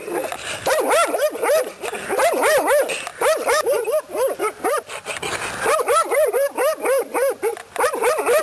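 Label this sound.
dog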